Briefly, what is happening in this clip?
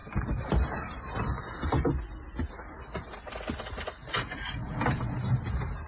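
Irregular knocks and clatter over rumbling handling noise, as someone moves about and climbs down inside the motorhome.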